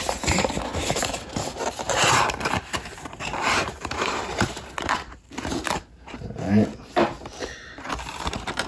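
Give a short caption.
Cardboard box and clear plastic tray of a diecast model truck being handled and unpacked.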